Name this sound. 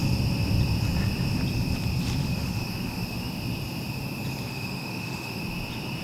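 insects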